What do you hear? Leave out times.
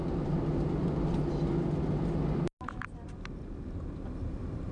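Steady drone of an airliner's engines heard inside the cabin as the plane taxis.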